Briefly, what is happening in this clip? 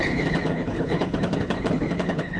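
Electric multiple-unit train running, heard from inside the cab: a steady rumble of wheels on rail with a high, wavering squeal from the wheels on the curve.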